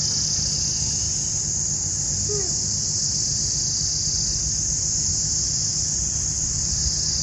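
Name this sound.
insects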